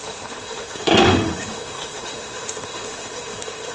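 A glass pot lid lifted off with a light click, then a louder knock about a second in as it is set down; under it, the uncovered curry bubbles faintly as it simmers.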